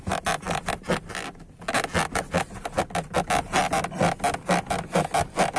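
Closed car door of a BMW E36 being jerked up and down by its handle, creaking and rubbing against its latch and seals in quick repeated strokes, about five a second.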